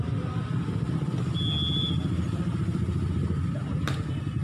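A volleyball struck hard by hand about four seconds in, one sharp smack typical of a serve. A short high whistle blast comes about a second and a half earlier, over a steady low rumble.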